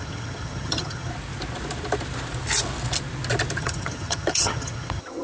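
Scattered light clicks and clinks of metal bolts and washers being handled and pushed by hand into the holes of a foosball table's leg panel, one louder click a little past the middle. A low steady hum runs underneath and stops about five seconds in.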